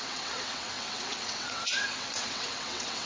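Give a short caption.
Sulphur-crested cockatoos making soft calls.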